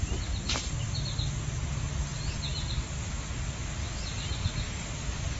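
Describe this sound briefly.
Outdoor summer ambience: insects droning steadily on a high thin note with short repeated chirps, over a faint low rumble.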